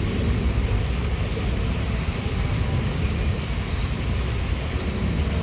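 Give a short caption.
Steady outdoor ambience: a continuous high insect trill over a low, even rumble.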